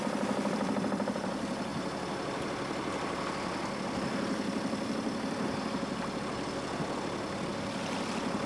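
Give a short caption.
Boat engine running steadily.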